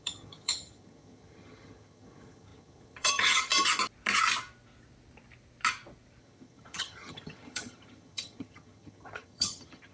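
Metal spoon clinking and scraping against a glass jar and a small stainless steel measuring cup while chili oil is spooned out and stirred into a thin sauce. A quick cluster of clinks comes about two and a half to four and a half seconds in, then single lighter taps.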